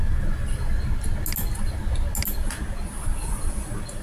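Computer mouse button clicks: a quick pair about one and a half seconds in, another pair near two and a half seconds, then a single click, over a steady low hum.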